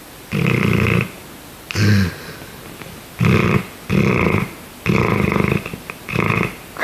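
A sleeping, dreaming dog making a run of short throaty noises in its sleep, about seven in a row, each under a second, with quiet gaps between.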